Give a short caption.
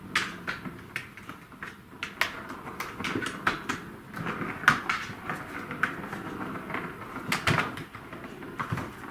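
Plastic ball rolling around a Catit Senses Super Roller Circuit track as a cat bats at it.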